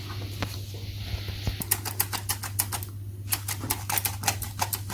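Hand-operated metal flour sifter clicking as it sifts icing sugar. The clicks start about two seconds in and come fast, about six a second, with a brief pause in the middle.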